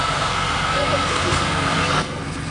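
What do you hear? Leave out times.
A fire engine's engine running steadily at idle.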